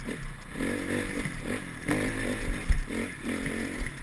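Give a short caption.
Enduro dirt bike engine revving up and easing off again and again as the bike is ridden hard, heard from the rider's helmet.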